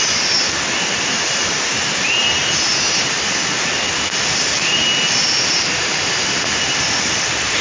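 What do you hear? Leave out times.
Steady hiss of forest ambience.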